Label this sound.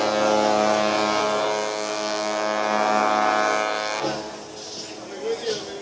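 ship horn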